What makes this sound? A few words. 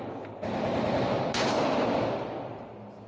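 pistol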